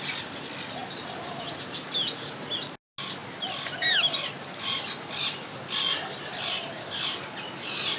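Many birds chirping and calling together, mostly short high chirps, with a few sharp falling whistles about four seconds in. The sound drops out completely for a split second about two and a half seconds in.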